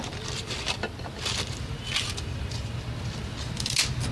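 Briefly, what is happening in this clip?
Wooden kindling sticks handled and set in a clay mud stove (chulha) as its fire is lit: scattered light clicks and knocks.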